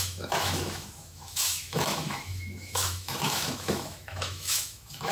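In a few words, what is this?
spoon scooping sugar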